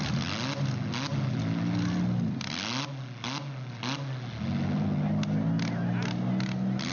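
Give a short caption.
Demolition derby cars' engines revving hard, the pitch climbing and falling back again and again, with frequent sharp cracks.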